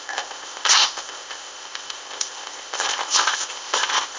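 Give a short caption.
Plastic-and-cardboard toy packaging of a TrackMaster Sir Handel engine being worked open by hand: irregular clicks, snaps and short scraping rustles.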